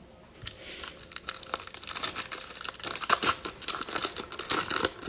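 Plastic wrapper of a 2021 Panini Mosaic football cello pack crinkling and tearing as it is ripped open by hand. A dense crackle starts about half a second in and goes on until nearly the end.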